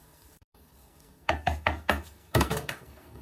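A quick run of sharp kitchen knocks at a countertop where batter is being worked in a plastic bowl: about five in quick succession about one and a half seconds in, then three more half a second later.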